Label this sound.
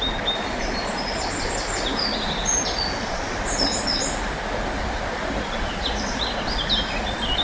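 stream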